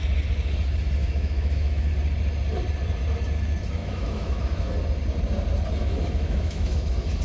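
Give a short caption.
CSX freight train rolling past at close range, mostly the cars after the locomotives: a steady low rumble with running wheel and car noise.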